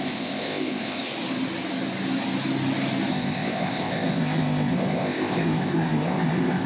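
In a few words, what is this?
boat engine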